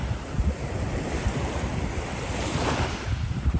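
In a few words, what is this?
ocean waves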